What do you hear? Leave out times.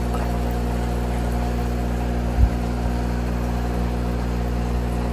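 Steady hum of aquarium equipment: the air pump and filter running.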